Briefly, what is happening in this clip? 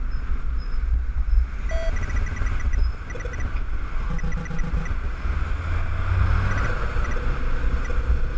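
City traffic and road noise heard from a bicycle riding in traffic: a constant heavy low rumble, with wind on the microphone.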